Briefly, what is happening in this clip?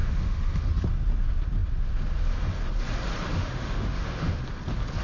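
Heavy rain and strong wind beating on a vehicle in a severe thunderstorm, over a low rumble.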